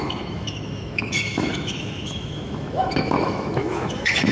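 Tennis rally on a hard court: a serve and then racket strikes on the ball about every second and a half, with high shoe squeaks on the court between the shots.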